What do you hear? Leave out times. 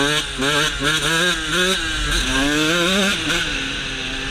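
Suzuki RM125's 125cc two-stroke single-cylinder engine revving up and down while the dirt bike is ridden.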